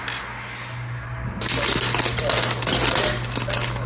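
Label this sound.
plastic bag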